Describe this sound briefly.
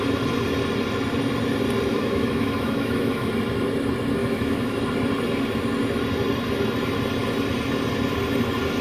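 Handheld butane torch burning with a steady, unchanging flame-jet rush and a low hum in it.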